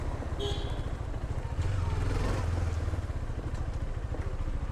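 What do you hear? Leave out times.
KTM Duke 390's single-cylinder engine running at low revs as the bike creeps along at walking pace, a steady low engine throb.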